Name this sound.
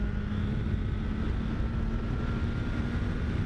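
motorcycle engine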